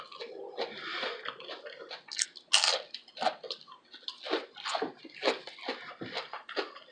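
Close-miked chewing of crispy fried hash brown: irregular crisp crunches, a few a second, over soft wet chewing.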